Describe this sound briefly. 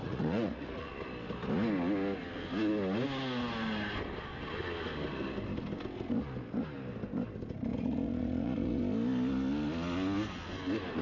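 Motocross dirt bike engine revving up and dropping back again and again as it is ridden hard around the track, heard close up from on the bike.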